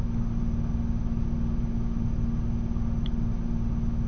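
A steady low electrical or machine hum with rumble beneath it, and a couple of faint ticks from a pick working the pins of a dimple lock cylinder.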